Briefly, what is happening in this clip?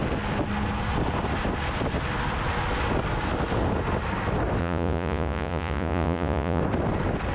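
Steady wind rushing over the microphone with tyre and road noise from a Kaabo Mantis electric scooter riding at speed.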